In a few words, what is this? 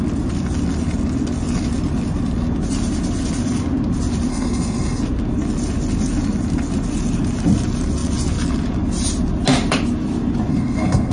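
aluminium foil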